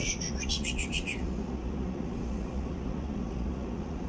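Plastic measuring spoon stirring coffee in a glass tumbler: a quick run of soft scraping strokes, several a second, over the first second and a half, then only a low room hum.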